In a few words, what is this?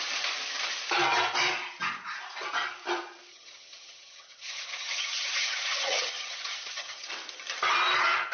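sizzling pan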